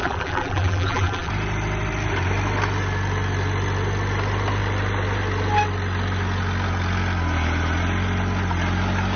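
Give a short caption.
Heavy diesel engine of earthmoving machinery running steadily.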